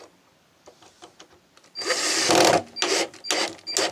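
Cordless drill driving a screw into a wooden slat: one run of nearly a second about halfway through, then three short bursts as the screw goes home.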